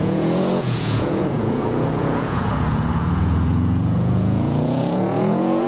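Car engines revving hard as cars accelerate away, the pitch climbing and dropping with throttle and gear changes, with a sudden jump to a different car's engine note about half a second in.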